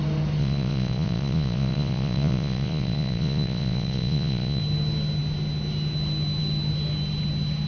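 Heavy construction machinery running with a steady low engine drone, joined by a thin high whine from about three seconds in.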